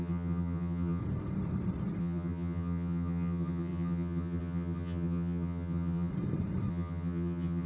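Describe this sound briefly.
Steady low rumble of a car's engine and tyre noise, heard from inside the cabin while driving slowly along a city street.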